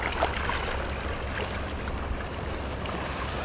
萊萊地質區, Gongliao District - waves and Rocks
Rocks and waves, Very hot weather, Traffic Sound
Zoom H6 MS+ Rode NT4
New Taipei City, Taiwan, 29 July 2014, 18:17